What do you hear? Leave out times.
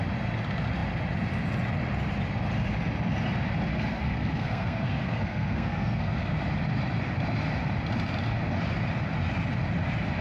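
Covered hopper cars of a grain train rolling past: a steady low rumble of steel wheels on the rails.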